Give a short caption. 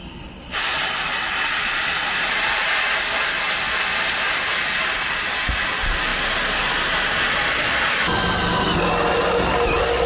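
A handheld power tool running.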